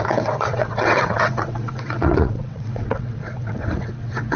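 Small cardboard boxes being handled inside a larger shipping box: sliding, scraping and light knocking, with a louder bump about two seconds in. A steady low hum runs underneath.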